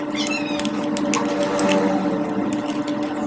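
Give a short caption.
Scattered clicks and taps of a small plastic speaker casing and its parts being handled and pried apart with a tool, over a steady low hum.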